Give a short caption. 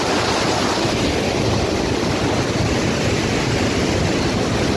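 Steady rush of water pouring through the open gates of a dam spillway.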